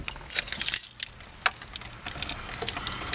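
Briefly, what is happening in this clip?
Car keys jangling, mixed with irregular clicks and knocks from a Citroen BX's driver door and cabin as someone opens the door and gets into the driver's seat.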